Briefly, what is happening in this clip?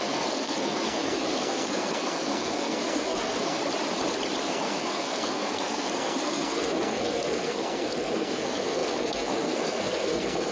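Rocky mountain stream running over stones and small cascades: a steady wash of flowing water.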